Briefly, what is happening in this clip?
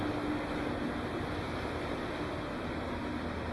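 Steady rumble with a faint droning hum from a large cruise ship under way, heard from its open deck.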